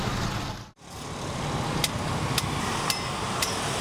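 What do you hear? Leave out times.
Street traffic noise: a steady hum of passing vehicles, with scattered light clicks.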